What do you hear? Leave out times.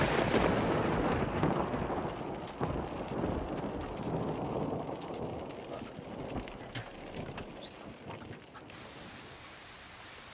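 Steady rain.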